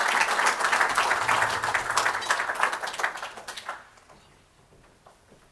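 Audience applauding, many people clapping together; the applause fades and has died away about three and a half seconds in, leaving only a few faint taps.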